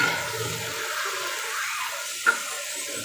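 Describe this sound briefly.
Wet, freshly washed spinach and green peas sizzling with a steady watery hiss in a hot pan as they are stirred with a spatula.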